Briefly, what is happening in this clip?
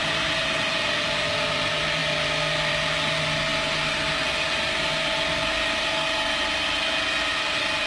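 Romlon R590 concrete floor grinder running and grinding a concrete floor with its magnetic diamond heads: a steady motor whine over a constant grinding hiss.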